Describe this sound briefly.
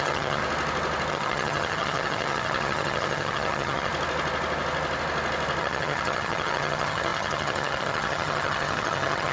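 Engines of vintage excavators at work, a Weserhütte Pionier cable-operated shovel loading its bucket beside a hydraulic excavator, running steadily.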